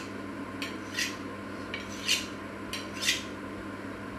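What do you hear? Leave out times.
A kitchen knife being honed on a sharpening steel.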